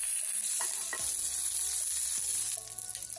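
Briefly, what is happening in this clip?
Mustard seeds, dried red chillies and curry leaves sizzling in hot coconut oil in a small pan during a tempering.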